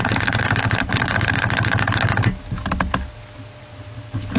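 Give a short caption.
Porta-Power hydraulic hand pump being worked to extend a freshly resealed ram.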